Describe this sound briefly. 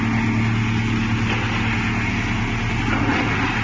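Electric-motor-driven wood-processing machine running with a steady low hum and a rushing hiss.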